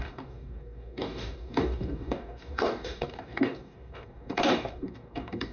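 Plastic makeup containers being set down and handled in a clear acrylic organizer: a handful of separate sharp plastic clicks and taps, the loudest about four and a half seconds in.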